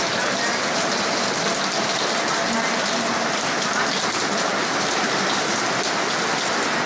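Heavy rain falling steadily, a dense hiss with a fine patter of individual drops striking nearby surfaces.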